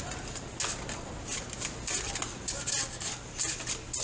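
Tarot deck being shuffled by hand: a faint, uneven run of soft card flicks and ticks.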